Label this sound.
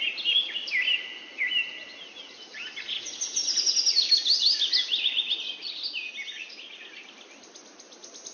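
birds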